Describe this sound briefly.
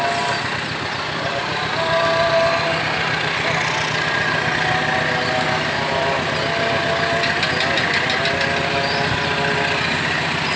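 Distant diesel locomotive engine running as it hauls a passenger train: a steady low drone, with faint tones coming and going above it.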